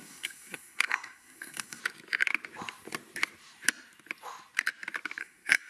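Hard plastic pieces of a VTech Sit-to-Stand Ultimate Alphabet Train clicking and knocking together as a child's hands handle them, in a string of small, irregular clacks.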